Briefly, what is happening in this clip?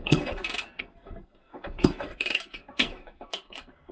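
Vespa PX two-stroke engine being turned over by hand on its kickstart during a compression test, with clicking and clattering from the kickstart gears on each stroke.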